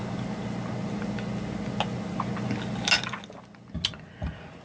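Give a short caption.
A woman burping after gulping soda.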